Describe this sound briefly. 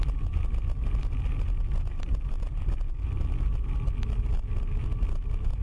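Car driving along a road: steady rumble of engine and tyre noise heard from inside the cabin, with a faint steady whine.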